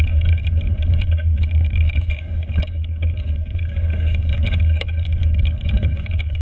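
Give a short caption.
Mountain bike ridden over a rough frozen forest trail, picked up by a handlebar-mounted GoPro: a constant heavy rumble of wind and vibration on the microphone, with frequent clattering knocks as the bike rattles over roots and bumps.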